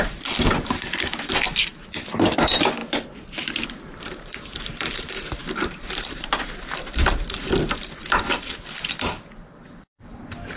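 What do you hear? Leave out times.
Irregular metal clinks, scrapes and rattles as copper windings are pried and pulled out of electric motor stators held in a vise.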